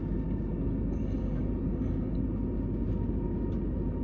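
Steady low rumble and hum inside the passenger car of a Fuxing high-speed electric train, with a faint steady whine over it.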